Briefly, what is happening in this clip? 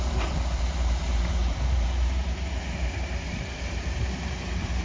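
Excavator's diesel engine running steadily with a low hum, with a few faint clanks.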